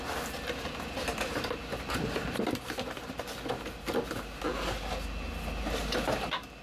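Cardboard retail box being handled and its top flap pulled open: an irregular run of rustles, scrapes and small taps of the packaging in the hands, thinning out near the end.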